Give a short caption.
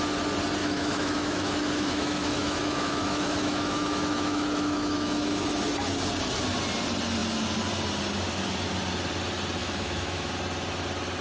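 Saw-blade CNC router running and cutting a board panel, with dust extraction rushing steadily.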